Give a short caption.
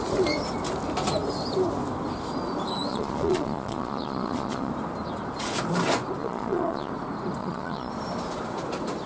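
Pigeons cooing and flapping their wings, with a few short sharp knocks and rustles.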